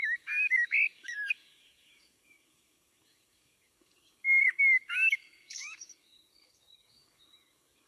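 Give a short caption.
Common blackbird singing.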